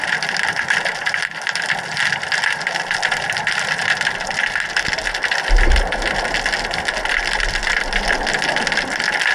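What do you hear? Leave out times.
Underwater ambient noise heard through a submerged camera: a steady crackling hiss, with a few short low thumps.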